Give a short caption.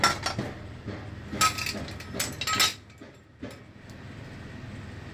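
Kitchen utensils and dishes clinking and knocking against each other.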